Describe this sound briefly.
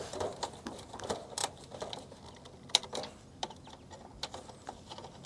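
Screwdriver tightening the line-wire lug screws on a contactor by hand: faint, irregular small clicks and scrapes as the tip turns in the screw heads.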